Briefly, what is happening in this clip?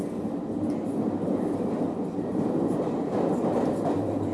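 London Underground Circle Line train pulling out of a station and picking up speed, heard from inside the carriage.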